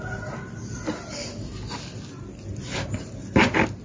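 A small scoop and hands working loose, dry planting medium into a plastic pot: faint rustling and scraping, with a few short, louder scraping knocks near the end.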